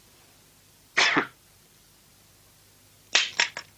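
Short, sharp, breathy bursts from a dubbed kung fu fight soundtrack: one about a second in, then three in quick succession near the end, as the fighters square off.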